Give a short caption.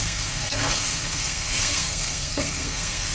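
Maggi noodles and vegetable masala sizzling in a metal pan on a gas flame, a steady hiss, while a wooden spatula stirs them in with a few short scrapes against the pan.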